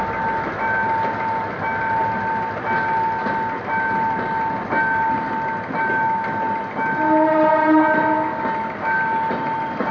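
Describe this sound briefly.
Passenger coaches rolling past on the rails behind a GM G-22W diesel locomotive as the train pulls out.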